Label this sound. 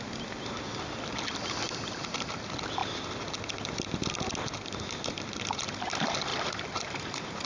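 fish splashing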